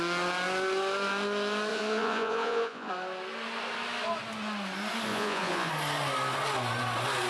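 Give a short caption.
Race-prepared hatchback's engine driven hard through a slalom, revs climbing under full throttle and dropping several times as it brakes, shifts and accelerates again.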